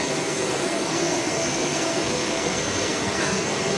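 Steady background noise, an even hum and hiss with a faint high whine in it, and no distinct events.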